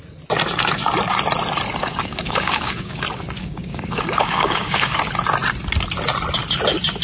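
Water swishing and trickling as a woven basket of forest snails is rinsed by hand in shallow pond water, with many small clicks and splashes, starting under half a second in.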